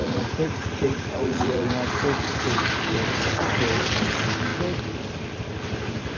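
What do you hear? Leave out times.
Motorcycle engine idling with a steady low pulse.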